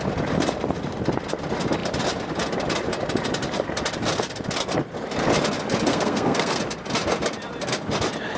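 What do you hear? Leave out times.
Land Rover Defender driving over a rough dirt track, heard from inside its open-sided back: steady engine and tyre noise with constant rattling and knocks from the bumpy ground, and wind rumbling on the microphone.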